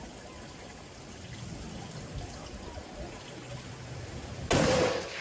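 A single rifle shot from a scoped rifle about four and a half seconds in: one sharp crack followed by about a second of echo dying away, over a faint steady background hiss.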